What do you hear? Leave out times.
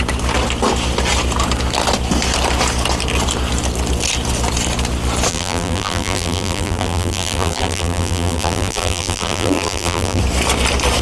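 Scattered crackles, clicks and rustling, irregular and spread throughout, over a steady low electrical hum.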